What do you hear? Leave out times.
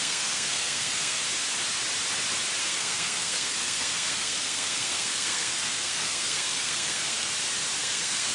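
HTTP-3A stage-2 hydrogen-peroxide/thermoplastic hybrid rocket engine, a cluster of four nozzles, firing in a vertical hot-fire test: a loud, steady hissing roar of exhaust.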